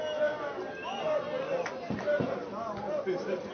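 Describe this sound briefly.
Footballers shouting and calling to one another on the pitch, picked up by the pitchside microphone, with several short thuds.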